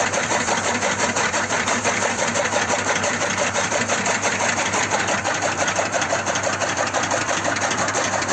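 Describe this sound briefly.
A small motor running steadily with a fast, even pulsing beat.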